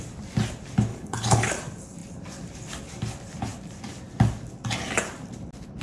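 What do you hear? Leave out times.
A large metal fork mixing ground chicken, egg and breadcrumbs in a stainless steel bowl, clinking and scraping against the bowl in irregular strokes.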